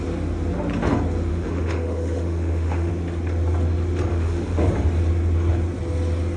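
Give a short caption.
Diesel engine of earthmoving machinery running steadily, with irregular metallic clanks and knocks over it.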